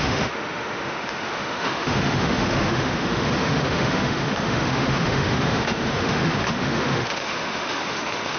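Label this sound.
frying pan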